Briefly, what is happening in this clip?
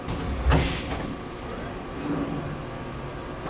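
SYIL X7 vertical CNC mill ending its finishing pass.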